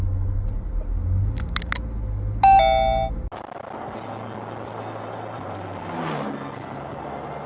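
Dash-cam recording of a car driving, with a low engine and road rumble. About two and a half seconds in, a short, loud two-note tone sounds for about half a second and then fades. After a cut, steadier and quieter road and tyre noise follows, with a brief swell about six seconds in as an oncoming car passes.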